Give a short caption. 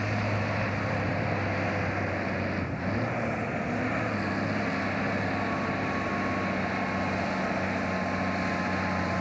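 Diesel engine of a logging truck and trailer running steadily as it approaches and passes, its note holding a constant pitch.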